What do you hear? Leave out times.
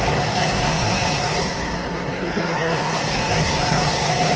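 Spedo Fruipick walnut tree shaker at work: its engine runs low.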